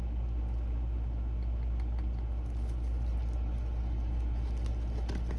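Steady low hum, with a few faint light clicks.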